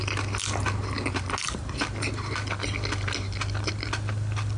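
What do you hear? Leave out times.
Close-up chewing and crunching of an open-faced sandwich of dark seeded bread topped with cheese and sliced radish.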